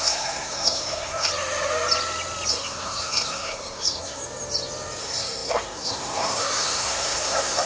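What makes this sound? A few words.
quadcopter drone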